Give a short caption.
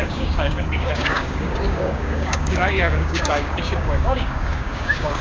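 Indistinct voices talking throughout, too unclear to make out words, over a steady low rumble.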